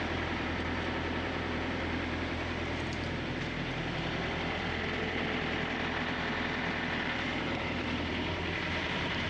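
A vehicle engine idling, a steady low hum with no change in pitch, starting abruptly after a split-second gap.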